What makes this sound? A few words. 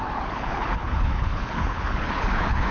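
jet airliner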